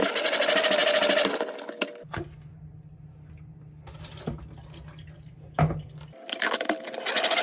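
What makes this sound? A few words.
salad spinner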